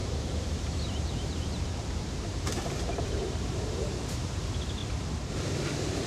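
Outdoor ambience: a steady background hiss with a few faint, brief bird chirps and two light clicks a couple of seconds apart.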